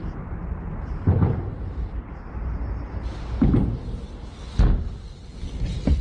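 A steady low rumble with several thuds of a BMX bike on concrete, the sharpest and loudest about two-thirds through as the rider bunny-hops the bar.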